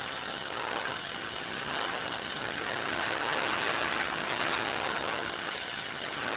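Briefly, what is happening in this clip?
An FPV aircraft's electric motor and propeller whirring, heard with wind rushing over the onboard camera's microphone.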